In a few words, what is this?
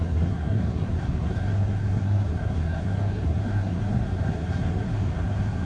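train horn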